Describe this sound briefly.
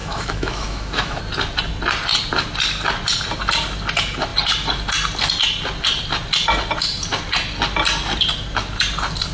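Close-miked chewing of cooked octopus tentacle.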